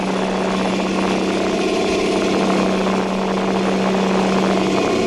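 Crab-fishing boat running at speed: a steady engine drone over a continuous rushing noise.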